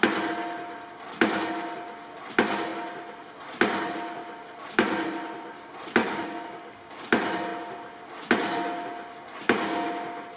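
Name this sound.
pile driver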